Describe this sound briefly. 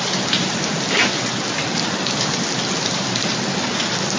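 Wet snow and rain falling onto wet pavement and gravel: a faint, even patter with scattered sharper drips.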